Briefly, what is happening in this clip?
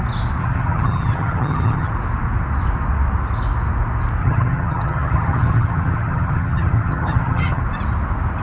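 Many small birds chirping: dozens of short, high chirps and calls scattered through, over a steady background noise.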